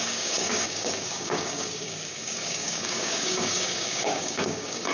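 Wooden spatula stirring and scraping grated-carrot halwa with khoya in a non-stick kadhai over the flame, the mixture frying with a steady sizzle. A few sharp knocks of the spatula against the pan, the loudest about five seconds in.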